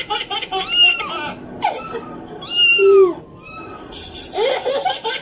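A person laughing in quick rhythmic bursts, about six a second, broken by two drawn-out rising-and-falling meows, one about half a second in and a louder one about two and a half seconds in; the laughter picks up again near the end.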